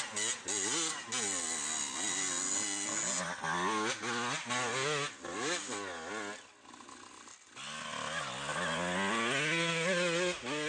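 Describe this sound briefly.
Off-road motorcycle engines revving hard, pitch rising and falling with throttle and gear changes in several loud runs.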